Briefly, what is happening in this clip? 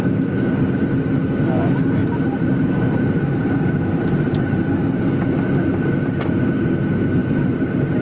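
Cabin noise of a Boeing 737-800 rolling on the ground after landing: a steady engine and airframe rumble with a constant high whine from the engines.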